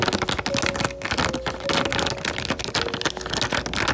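A plastic sheet of stick-on rhinestone gems handled by fingers right against the microphone: a rapid, uneven stream of small clicks, taps and crinkles.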